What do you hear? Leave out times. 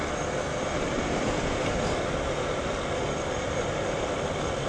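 Motorcycle engine running as the bike rides along a street, with steady wind and road noise; the engine pitch rises and falls with speed.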